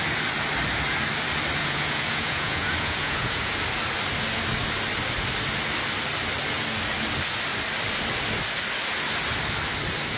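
Steady rush of a tall indoor waterfall, water falling from a great height and splashing down close by.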